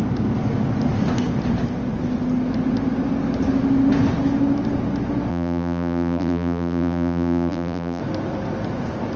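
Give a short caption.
Inside a Nova Bus LFS city bus under way: the engine and drivetrain drone steadily over road noise.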